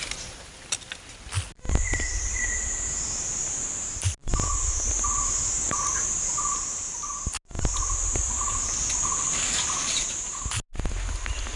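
Insects chirring in a high, steady drone, with a low rumble that is loudest at the start of each short stretch and fades away. The sound breaks off abruptly several times.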